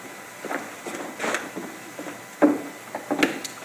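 A few irregular knocks and footsteps on a wooden stage floor, the loudest a sharp knock a little past halfway, over quiet room tone.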